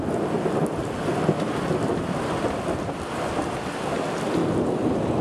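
Heavy thunderstorm downpour: a steady, loud rush of rain pouring down, with no single thunderclap standing out.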